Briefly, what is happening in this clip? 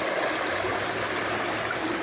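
A forest stream swollen by heavy rain and running fast: a steady, even rush of water.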